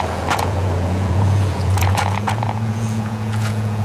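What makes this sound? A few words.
engine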